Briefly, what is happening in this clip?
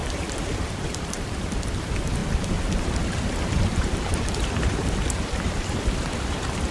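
Steady forest rain falling, with scattered individual drops ticking through the hiss.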